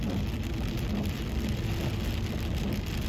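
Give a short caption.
Rain falling on a car's windshield and roof, heard from inside the moving car as a dense steady patter. Under it runs a low rumble of the tyres on the wet road.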